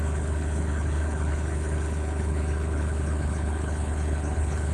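A steady low engine drone, like an engine idling, unchanged throughout with a strong low hum.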